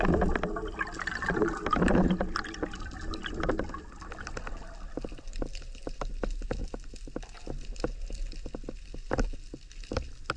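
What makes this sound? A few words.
speargun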